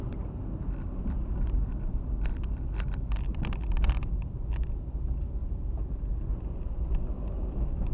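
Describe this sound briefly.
Road vehicle noise from a dashcam: a steady low rumble of engine and tyres, with a scatter of sharp knocks and clicks through the first two-thirds.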